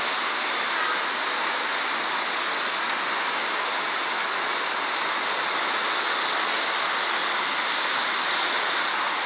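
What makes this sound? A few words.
owl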